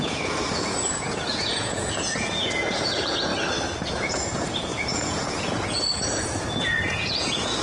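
Several songbirds singing at once, a steady chorus of short high chirps, whistles and trills overlapping one another, with faint footsteps of someone walking.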